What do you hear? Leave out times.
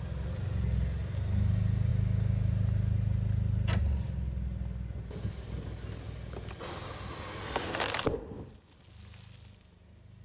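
A car creeping forward with a low engine rumble as its tyre rolls over and crushes objects, with scattered crunches and cracks.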